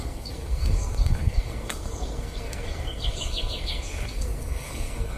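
Wild songbirds singing faintly in the forest: scattered high chirps and, about halfway through, a quick run of five or six falling notes, over a low rumble.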